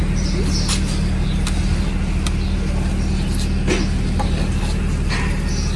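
A steady low mechanical hum, engine-like, runs throughout, with scattered light clicks and clinks.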